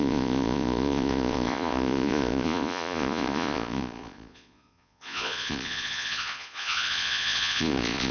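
Yamaha XJ6's 600 cc inline-four engine running indoors: a steady idle for about two seconds, then the sound turns rough and uneven and drops out briefly around the middle, and the steady idle returns near the end.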